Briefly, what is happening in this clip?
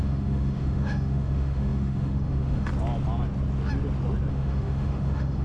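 A small boat's motor running steadily at low speed, a constant low hum.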